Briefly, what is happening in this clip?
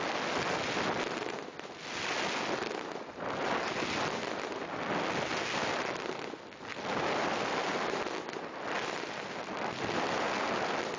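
Aerial fireworks bursting in quick succession, a dense barrage of overlapping bangs and crackling with hardly a pause.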